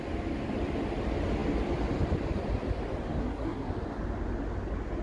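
Wind buffeting the microphone on an open ship deck: a steady, uneven low rumble with a noisy hiss above it.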